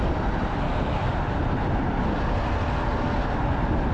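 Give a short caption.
Kawasaki Vulcan S 650's parallel-twin engine running while under way, under a heavy rush of wind on the microphone.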